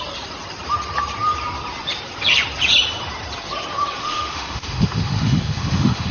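Forest birds calling: a few sharp high chirps and two held, even whistled notes. In the last couple of seconds, low rough rumbling sounds come in underneath.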